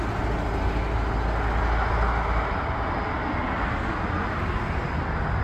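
Outdoor ambient noise: a steady rushing hiss with a low rumble underneath, swelling a little in the middle.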